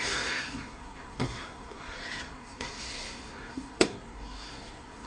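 Breathy puffs and soft rubbing from a person gesturing with his hands near his face and body, with a few sharp clicks, the loudest about three and a half seconds in.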